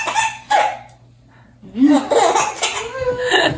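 Baby girl laughing, in two bouts: one at the start and a longer one from about one and a half seconds in.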